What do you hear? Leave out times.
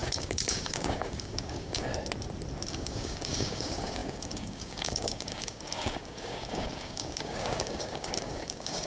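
Irregular snapping, crackling and rustling of dead twigs and small branches being broken and handled while gathering firewood in the snow.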